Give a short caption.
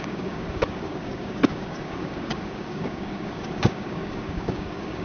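A steady low hum in a kitchen, with scattered sharp clicks and knocks of dishes being handled and set down on a wooden counter.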